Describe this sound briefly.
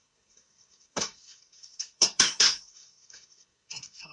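Metallic clinks and sharp knocks of wheel balancing weights being picked from the balancer's weight tray and knocked onto the wheel rim.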